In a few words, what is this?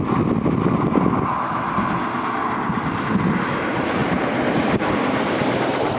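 vehicle engine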